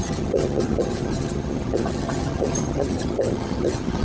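Marker writing on a whiteboard: a scattering of short, faint strokes as the letters are drawn.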